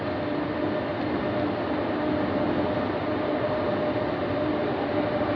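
Steady hum of high-speed trains in a large station hall: an even rush of noise with two steady tones under it, no change in level.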